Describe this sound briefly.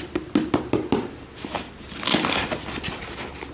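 A fabric camera pouch being handled, unfolded and opened by hand.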